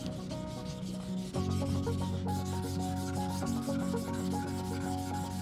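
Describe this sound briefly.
Steel deba knife blade being stroked back and forth on a wet Naniwa Chosera 400-grit whetstone, a steady run of rhythmic grinding strokes. This is the coarse stage that thins the edge.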